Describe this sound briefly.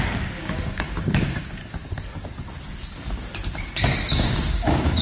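Indoor football in a sports hall: the ball thudding as it is kicked and bounces, shoes squeaking sharply and repeatedly on the hall floor, and players' voices echoing.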